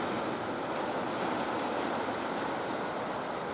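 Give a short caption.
Sea surf washing onto a rocky shore: a steady rushing wash that swells louder now and then as waves break.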